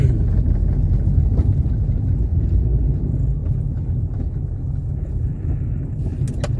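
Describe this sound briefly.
Car driving along a paved street.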